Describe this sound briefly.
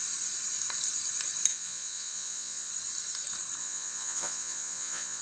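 Sliced onion and green chilli sizzling in hot oil in a small steel pot: a steady frying hiss, with a few sharp clicks through it.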